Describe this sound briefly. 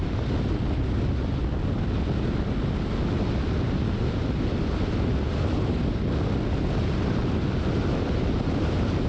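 Steady road and wind noise of a car driving on rain-wet streets: an even low rumble with a hiss over it.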